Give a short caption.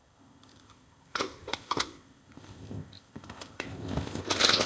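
Packaging being crinkled and handled while a toy set is unpacked, in irregular rustling bursts with quieter pauses between.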